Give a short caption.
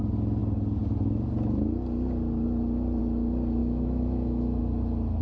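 All-terrain vehicle engine running under varying throttle on an off-road trail, its pitch rising and falling again and again as it speeds up and eases off. A couple of brief sharp clicks from the vehicle rattling over the ground.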